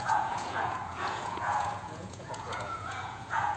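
Short animal calls repeated in quick, irregular succession, several a second.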